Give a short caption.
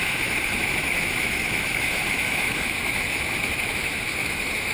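Flooded creek running high and fast, the brown water rushing steadily and washing over the edge of a paved trail.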